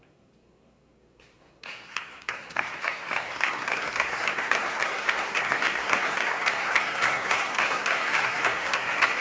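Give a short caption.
A chamber ensemble holds a soft, steady chord, the final sustained notes of the movement.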